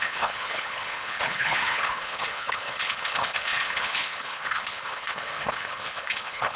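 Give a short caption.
Knocks and clatter of plywood pieces and tools being handled on a workbench.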